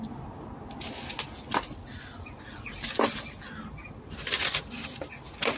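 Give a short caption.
Paper seed packets rustling and flicking as a gloved hand leafs through them in a plastic storage box, in irregular crisp crackles.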